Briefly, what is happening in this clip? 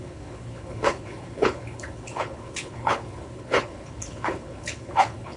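Cherry tomatoes being chewed close to the microphone.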